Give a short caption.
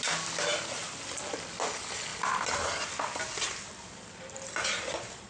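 Whole shrimp sizzling in hot oil in a non-stick frying pan while a spatula stirs and turns them, clicking and scraping against the pan several times.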